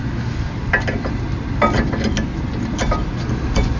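Metal clinks and knocks as a brake caliper is worked back over new pads onto its bracket: several short knocks with a brief ring, about one a second, over a steady low background hum.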